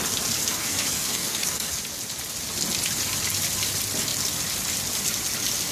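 Heavy rain pouring down onto rooftops and a balcony: a steady dense hiss with many individual drops tapping close by, easing slightly about one and a half seconds in before picking back up.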